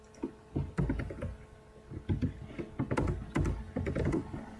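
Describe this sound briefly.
Typing on a computer keyboard.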